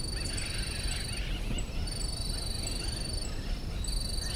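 Insects chirring outdoors: several high, pulsing trills, each lasting about a second, overlapping and repeating one after another.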